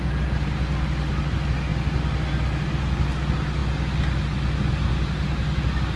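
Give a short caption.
Fire-rescue truck's engine idling steadily, a low, even drone.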